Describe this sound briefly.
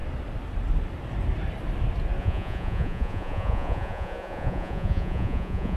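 Airbus A321neo jet engines at takeoff thrust during the takeoff roll.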